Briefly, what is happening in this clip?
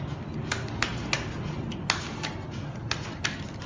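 Deck of playing cards being shuffled and cut by hand, giving about ten sharp, irregularly spaced snaps and clicks as the cards strike each other.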